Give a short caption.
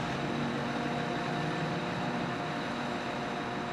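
Transport for Wales Class 197 diesel multiple unit approaching and running along the platform.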